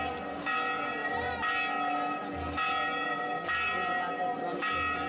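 Church bell tolling, struck over and over about once a second, each stroke ringing on into the next.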